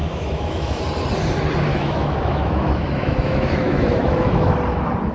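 Wind on the microphone with the rumble of a passing vehicle, swelling towards the middle and easing near the end.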